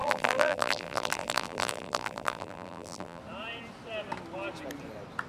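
A small group of spectators clapping, with voices calling out. The clapping dies away about two seconds in, leaving a few scattered voices.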